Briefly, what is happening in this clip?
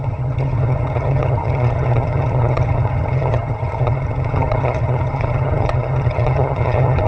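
Steady wind noise and road rumble from riding a bicycle, picked up by a handlebar-mounted GoPro Hero 4 action camera: a constant loud low drone, dipping briefly a couple of times.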